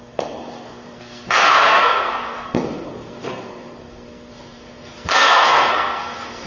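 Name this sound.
softball bat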